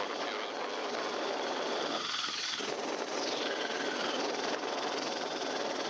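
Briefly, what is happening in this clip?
Rescue helicopter hovering, its engine and rotor noise heard steadily from the open cabin door, with a faint wavering high whine running through it.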